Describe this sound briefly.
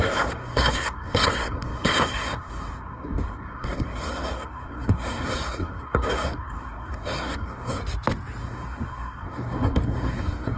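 Metal spoon scraping and pressing into loose cornstarch on a plate: a run of about a dozen short, crunchy scrapes.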